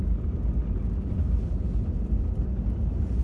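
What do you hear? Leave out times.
Steady low rumble inside the cabin of an Airbus A320 rolling along the runway after landing: engine noise mixed with the wheels running over the pavement.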